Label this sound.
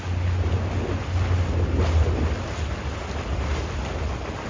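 wind noise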